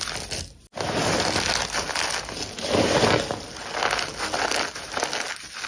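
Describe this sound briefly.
Lumps of gym chalk crunching and crackling as hands squeeze and crumble them, with the sound coming in irregular louder swells. It breaks off for an instant a few times.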